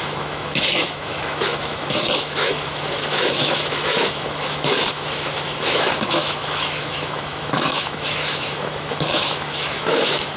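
Snow shovel scraping and scooping packed snow, about a dozen irregular strokes as the snow is pushed and tossed aside.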